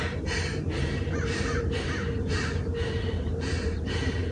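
A man panting hard after an exhausting workout, with rapid, even breaths about two a second.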